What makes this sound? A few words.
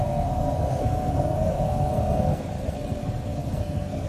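hum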